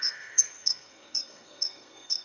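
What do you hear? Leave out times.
Kingfisher calling.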